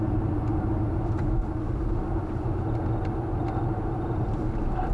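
Car engine and tyre noise heard from inside the cabin while driving, a steady low rumble, with one brief thump about one and a half seconds in.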